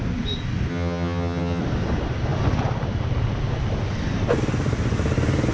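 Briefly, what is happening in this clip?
Motorcycle ridden through city traffic: its engine running under a steady, dense rumble of road and traffic noise.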